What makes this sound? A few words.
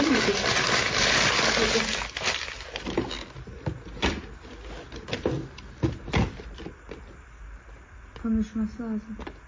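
paper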